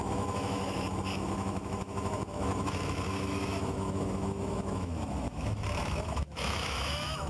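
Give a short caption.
Touring-car engines running steadily on the starting grid, their low engine note continuous.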